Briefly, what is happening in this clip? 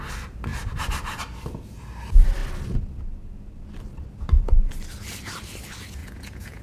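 Hands working soft yeast dough: a few sharp knocks as a metal bench scraper cuts it on a wooden board, between stretches of soft rubbing and rustling as the dough is pressed and rolled into balls.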